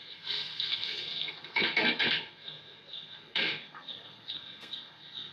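Raw polao rice poured into hot oil in an aluminium pot, sizzling, with a long metal spatula scraping and stirring it in a few louder strokes.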